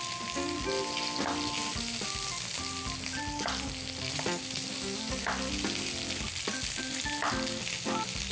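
Kitchen knife cutting a potato into cubes on a wooden chopping board, a sharp tap every second or two as the blade hits the board. Underneath is a steady sizzle of food frying in a hot pan.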